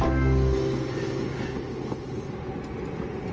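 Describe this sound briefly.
Toden Arakawa Line tram running along its rails as it pulls away, a steady rumble of wheels and running gear that slowly fades.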